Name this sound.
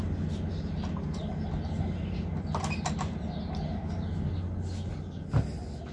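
doorknob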